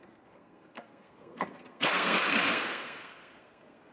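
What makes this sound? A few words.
impact wrench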